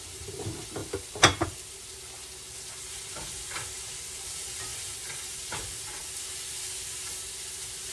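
Sliced onions, peppers and mushrooms sizzling in a frying pan, a steady hiss, with a few sharp knocks in the first two seconds and lighter taps later as a silicone whisk stirs the vegetables.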